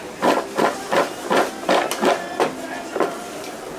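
Kitchen knife chopping onion on a wooden cutting board: a run of sharp strikes, about three a second, stopping shortly before the end.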